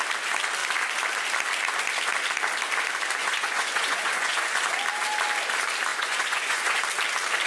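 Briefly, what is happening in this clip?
A seated crowd applauding: steady, sustained clapping from many hands, with a few voices mixed in.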